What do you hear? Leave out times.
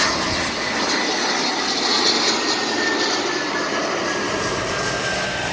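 Twin-engine business jet on landing approach flying low past.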